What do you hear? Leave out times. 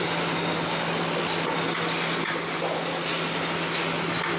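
Building-site din.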